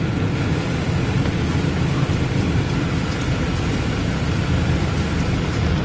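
Steady low rumble inside a car, with a brief clatter or rustle near the end.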